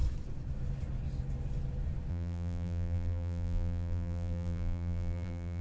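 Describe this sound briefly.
Steady low rumble of a moving coach's engine and road noise, heard inside the passenger cabin, with a few brief rattles.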